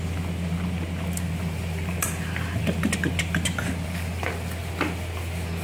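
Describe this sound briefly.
A dog licking and eating from a plastic bowl.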